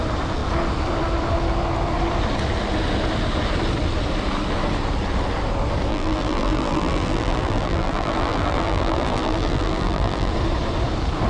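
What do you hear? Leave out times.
Schwalbe Ice Spiker Pro studded mountain-bike tyres rolling downhill over packed snow: a steady rushing tyre noise with wind buffeting the microphone and a faint hum that drifts in pitch with speed.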